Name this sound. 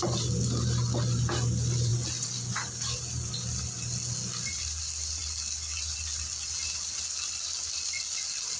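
frying food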